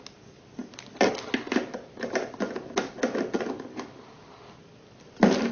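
Hands working on a plastic toilet cistern, tightening the plastic nut on its outlet pipe: scattered plastic clicks, knocks and rustles, with a louder knock near the end.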